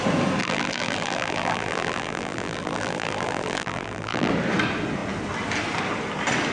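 Ice rink noise of skate blades scraping across the ice with hockey sticks and pucks clattering, and a sharp knock about four and a half seconds in.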